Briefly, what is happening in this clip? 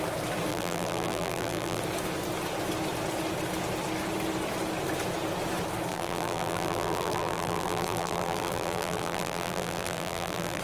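Heavy rain falling steadily, a dense patter of drops.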